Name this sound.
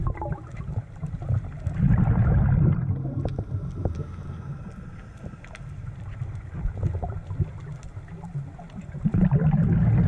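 diver bubbles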